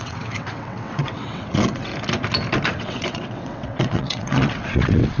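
Keys jangling and clicking at a front door lock as the door is unlocked and opened, with a louder low thump about five seconds in.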